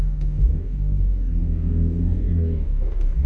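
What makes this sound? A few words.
car engine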